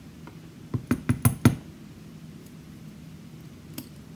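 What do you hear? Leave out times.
Small metal lock parts clinking as they are handled.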